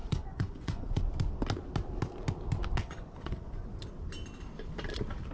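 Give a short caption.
Hard objects tapping.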